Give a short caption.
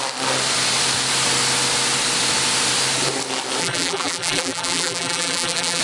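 Pressure washer running steadily: its motor hums under the hiss of the water jet as it sprays muddy caving gear on tarmac.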